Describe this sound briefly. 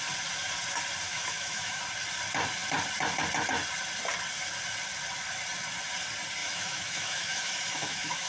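Onions frying in hot oil with whole spices in a kadai, a steady sizzle that slowly grows quieter, with a metal spoon scraping and knocking against the pan as they are stirred.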